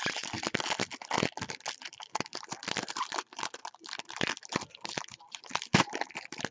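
Foil trading-card pack wrapper crinkling and crackling as hands tear it open and peel it back, a dense run of quick, sharp crackles.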